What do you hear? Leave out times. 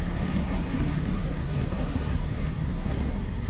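Dirt bike engine running on a trail ride, its revs rising and falling again and again as the rider works the throttle.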